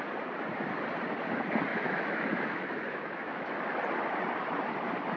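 Steady rushing wind noise on the microphone, even throughout with no distinct events.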